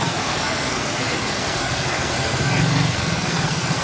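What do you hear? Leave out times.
Floodwater gushing and foaming over rubble in a flooded lane: a steady rushing noise with an even low throb beneath it.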